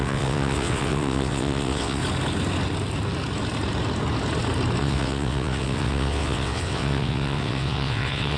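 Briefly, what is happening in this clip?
Piston engines of a pair of Spitfire fighters running at high power as they take off and fly past, a loud steady propeller drone.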